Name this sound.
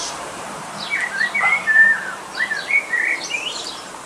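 bird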